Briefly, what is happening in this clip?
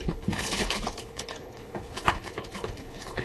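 Irregular light clicks, taps and scratches of Balinese kittens' claws and paws on a sisal scratching post and a wooden floor as they play and climb, over a faint steady hum.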